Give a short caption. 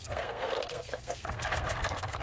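Water running from a kitchen tap in a few separate spells.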